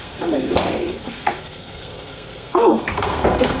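Two sharp clicks a second or so apart as a boxed set of spice jars is handled, then a woman talking over the second half.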